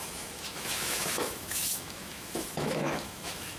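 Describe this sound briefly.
Pine boards being handled on a wooden workbench, with rubbing and light knocks of wood on wood.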